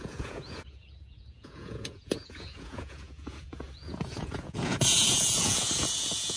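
Fabric rustling as a camp pillow is pushed into its stuff sack, with a few faint bird chirps. About four and a half seconds in, air rushes from the opened valve of a Klymit inflatable sleeping pad in a sudden loud hiss that slowly fades as the pad deflates.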